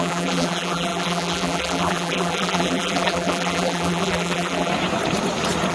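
A pot of taro-leaf curry simmering on the stove, giving a steady, soft bubbling hiss.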